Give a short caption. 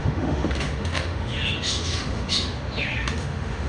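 Birds chirping and squawking in short repeated calls, over soft zipper and handling sounds from a fabric instrument case being unzipped.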